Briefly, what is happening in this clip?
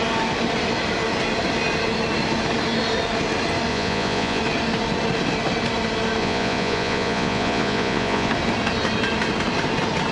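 A long train of steel coal hopper cars rolling past close by: a steady, unbroken clatter of wheels over the rail joints.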